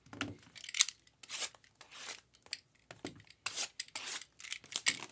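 Hands handling a cardboard trading-card hobby box: irregular scraping, rustling and sharp clicks of cardboard and wrapping sliding and knocking.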